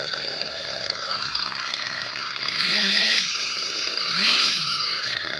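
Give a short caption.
Kyosho Nitro Mad Crusher's small two-stroke nitro glow engine idling steadily, revved in short blips that rise and fall in pitch.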